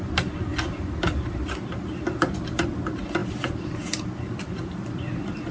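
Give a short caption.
Close-up eating sounds of baked chicken being chewed: scattered sharp clicks of chewing and mouth noises over a steady low hum.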